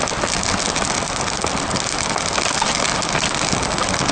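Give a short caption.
Small campfire of kindling crackling and snapping steadily as it catches.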